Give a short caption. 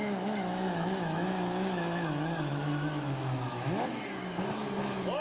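A modified turbo-diesel pickup pulling a sled at full throttle.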